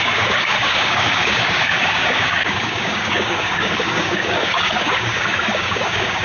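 Shallow stream running over rocks, with a plastic bucket dipped into the water and filled.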